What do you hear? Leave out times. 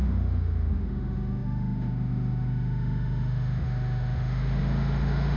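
Briggs & Stratton 22kW PowerProtect home standby generator's V-twin engine, fuelled by natural gas, starting by itself after the utility power is cut.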